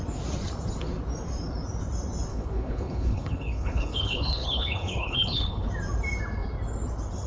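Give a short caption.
Birdsong.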